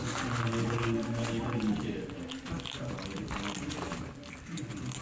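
Kittens eating dry cat kibble, with faint chewing and a crisp crunch every second or so at irregular intervals.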